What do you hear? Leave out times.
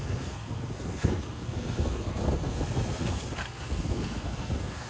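Wind buffeting the microphone and waves splashing around a small outrigger fishing boat under way in choppy sea, with a low steady hum underneath.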